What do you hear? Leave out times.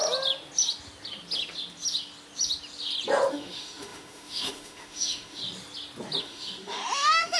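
Small birds chirping continuously in rapid, repeated high chirps.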